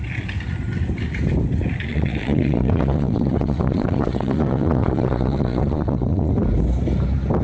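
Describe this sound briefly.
A large vehicle's engine running.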